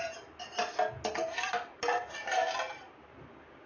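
Stainless-steel utensils scraping and clinking against a steel plate as boiled sangri pods are scooped onto it: a quick run of scrapes and clinks for about three seconds.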